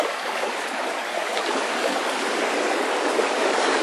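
Steady running-water noise, like a small stream.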